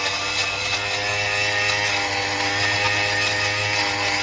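Handheld electric Singer fabric shaver starting up, then running with a steady buzzing hum as its blades shave fuzz off a cotton sweatshirt.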